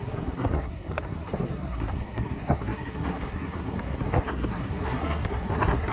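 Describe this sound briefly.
Coaches of a South Western Railway electric multiple unit, dragged dead by a Class 47 diesel locomotive, rolling past close by: a steady low rumble with many sharp wheel clicks over rail joints and pointwork. Wind buffets the microphone.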